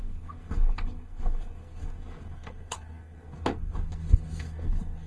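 Footsteps and camera-handling knocks: irregular taps and thuds, a few sharper ones, over a steady low hum.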